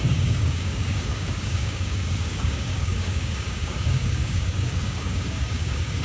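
Cabin noise of a vehicle driving in the rain: a steady low engine and road rumble under an even hiss of rain and wet tyres. A short high chirp sounds near the end.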